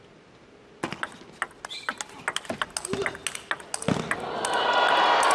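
Table tennis ball clicking off rackets and table in a fast rally, starting about half a second in, with crowd noise swelling up near the end.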